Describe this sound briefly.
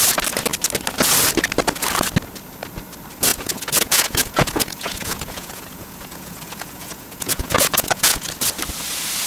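Kitchen work noise: irregular sharp clicks and knocks of utensils, knife and steel bowls, with stretches of hiss.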